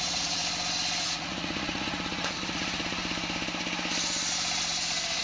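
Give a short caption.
Large circular saw bench driven by a stationary diesel engine, running steadily while its blade rips a kantil-wood log lengthwise.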